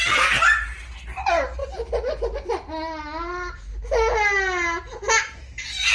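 Young child laughing in repeated bursts, with two long, wavering squeals about three and four seconds in.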